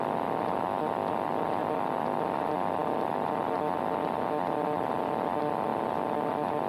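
Kitfox light aircraft's engine and propeller running steadily at high power in the climb-out, heard inside the cockpit, with a constant high hum over the engine noise.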